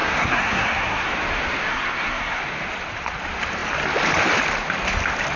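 Small surf washing onto the beach, a steady hiss with a wave breaking and rushing up the sand about three and a half seconds in.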